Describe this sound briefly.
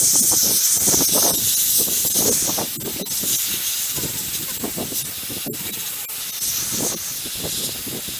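Sandblaster gun blasting abrasive grit onto a 1966 Mustang's sheet-steel floor pan.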